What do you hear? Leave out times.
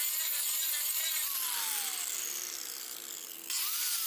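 Angle grinder with a disc working the top of a wooden chopping block.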